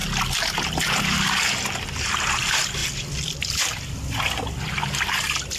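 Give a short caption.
Water trickling and splashing as freshly picked herb sprigs are rinsed by hand, with irregular small splashes and drips.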